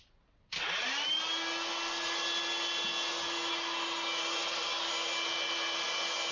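Intex electric air pump switching on about half a second in, its motor spinning up in a brief rising whine and then running steadily as it inflates the tubes of a PVC inflatable boat.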